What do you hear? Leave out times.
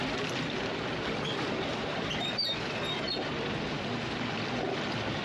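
Steady rush of water and wind on a boat at sea.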